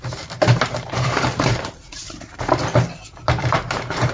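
Hands handling small plastic toy food pieces and a small cardboard box, making an uneven run of light taps and clicks in short clusters.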